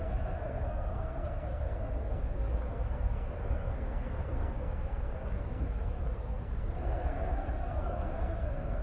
Maribor, Mestni park - distant sounds from the soccer arena
sounds from the nearby soccer arena, heard in Mestni park. Maribor plays against Zagreb.
(PCM D-50, DPA4060)